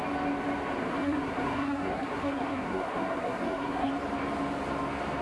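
Freightliner Class 66 diesel-electric locomotive 66545 passing close by, its EMD two-stroke V12 diesel running with a steady engine note over the rumble of its wheels on the rails.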